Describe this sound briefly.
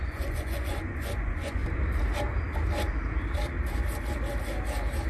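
Hand wire brush scrubbing rust and brake dust off a car's rear brake caliper holding bracket, in rapid, irregular back-and-forth strokes.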